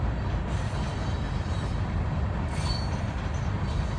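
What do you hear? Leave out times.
Ohio Central freight train's cars rolling past: a steady, continuous rumble of wheels on rail.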